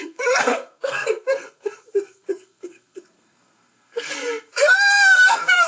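A man's high, put-on old woman's voice making fake crying sounds without words: a run of short sobbing cries that fade out, a brief pause, then a long high wail.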